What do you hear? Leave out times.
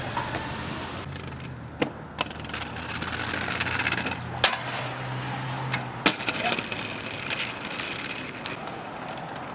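Aggressive inline skates rolling over pavement in stretches, with many sharp clacks and knocks as skates land and strike a metal rail.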